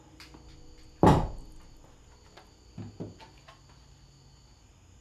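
Hand tools being picked up and set down on a wooden workbench: one loud knock about a second in, then a few light clicks and clatters.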